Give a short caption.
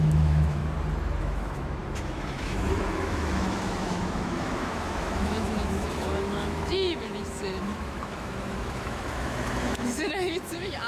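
Street traffic.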